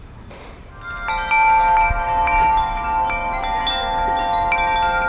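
Chimes ringing: many bell-like struck notes, overlapping and sustaining, starting about a second in after a brief hush.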